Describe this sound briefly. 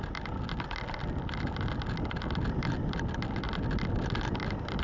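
Riding noise of a road bike on asphalt.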